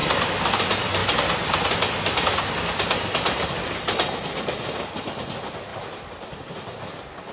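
JR Shikoku 2700 series diesel express train passing close by, its wheels clattering over the rail joints. The sound fades steadily from about halfway through as the train pulls away.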